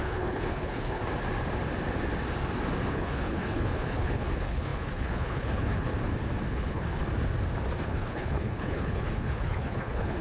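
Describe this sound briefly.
Vehicle driving steadily along a gravel road: a continuous rumble of tyres on gravel and road noise, even in level throughout.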